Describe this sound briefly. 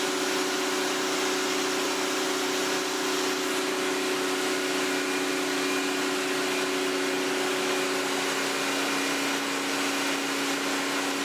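Water-well drilling rig running steadily under load, a loud engine hum over the rushing of frothy water and foam gushing out of the borehole.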